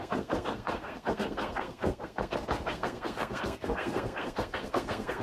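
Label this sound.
dog digging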